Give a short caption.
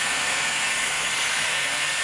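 Dyson Airwrap styler running with its curling barrel: a steady rush of blown air with a thin, high, steady whine from the motor.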